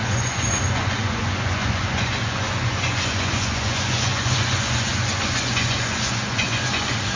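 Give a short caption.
Taiwan Railways diesel multiple-unit Tze-Chiang express passing, its diesel engines giving a steady low drone under the running noise of the train.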